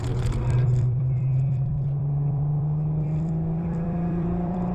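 Volkswagen MK5 R32's 3.2-litre VR6 engine accelerating in gear, heard from inside the cabin, its pitch climbing steadily.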